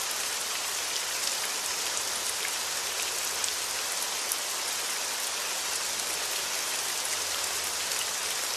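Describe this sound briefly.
Heavy rain falling steadily on trees and leaves: an even hiss with scattered sharper drop hits.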